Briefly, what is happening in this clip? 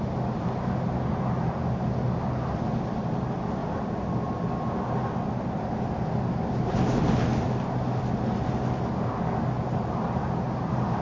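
Scania single-deck bus heard from inside the saloon while driving along, its engine giving a steady low drone over road and tyre noise.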